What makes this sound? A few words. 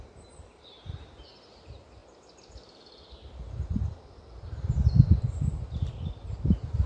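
songbird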